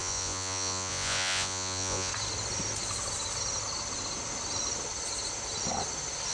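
Insects chirping in a steady, regularly pulsing high trill, with a brief rustle about one and a half seconds in.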